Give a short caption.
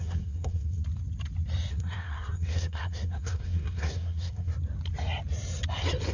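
Close-up eating sounds: many small wet clicks of chewing and lip smacking on hot grilled fish, with breathy puffs of blowing and panting on the hot food. A steady low rumble lies under it throughout.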